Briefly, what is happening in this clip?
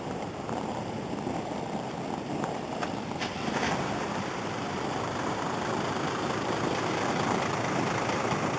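Steady engine and road noise inside a kei car's cabin as it sits and creeps along in a traffic jam.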